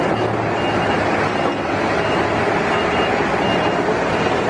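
Heavy tanker truck's diesel engine running as it drives through mud, with a reversing alarm beeping faintly in a steady series, about one beep every 0.7 s, that stops near the end.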